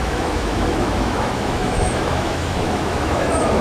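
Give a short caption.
Steady outdoor background rumble and hiss.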